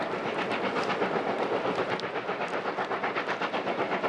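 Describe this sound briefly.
Steam locomotive working hard, its exhaust beating in a rapid, steady chuff.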